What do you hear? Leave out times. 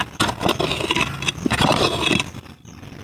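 A pick chopping and scraping into stony soil, a series of separate strikes.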